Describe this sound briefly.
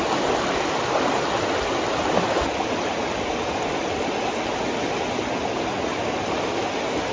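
Spring-fed creek rushing fast over rocks: a steady, full rush of flowing water whose tone shifts slightly a few times.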